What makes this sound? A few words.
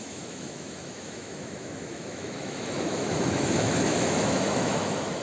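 waves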